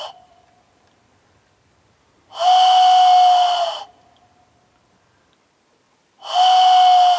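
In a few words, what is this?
bird whistle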